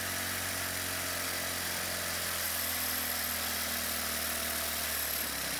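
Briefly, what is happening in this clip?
Craftsman Speed Start 29cc four-stroke string trimmer engine running at a fast idle while its idle speed is turned down.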